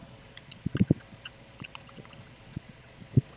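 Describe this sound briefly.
Computer keyboard keystrokes: scattered, irregular clicks and a few soft thuds with pauses between them.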